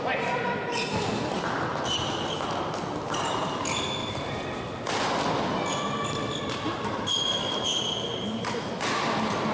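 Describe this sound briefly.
Badminton play in a large hall: sharp racket strikes on the shuttlecock at irregular intervals, with short high squeaks of court shoes on the floor, all echoing. Players' voices come between the shots.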